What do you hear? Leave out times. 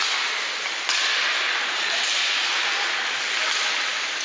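Ice hockey rink ambience: a steady hiss of skates on the ice and arena noise.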